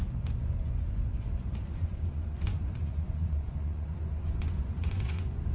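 Interior of an ADL Enviro400 MMC Smart Hybrid double-decker bus on the move: a steady low rumble from the drivetrain and road, with a few brief rattles from the bus body.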